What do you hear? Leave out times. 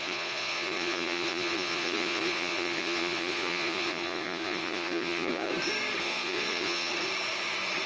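3D printer printing a part: its stepper motors sing in short tones that jump between pitches as the print head moves, over a steady hiss.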